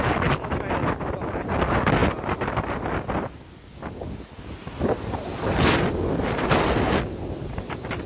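Strong wind buffeting a phone microphone outdoors in gusts, with a brief lull about halfway through before it picks up again.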